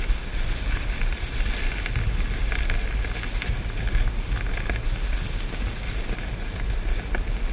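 Snowboard sliding and scraping over groomed snow in a steady hiss, with wind rumbling on the microphone.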